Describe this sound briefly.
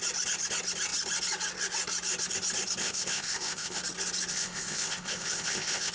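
A flat file rasping in quick, short, even strokes across a split bamboo rod strip held in a wooden filing block, taking the raised node down flush.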